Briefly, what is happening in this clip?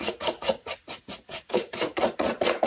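Paintbrush strokes rubbing over a cardboard drink carton as it is painted.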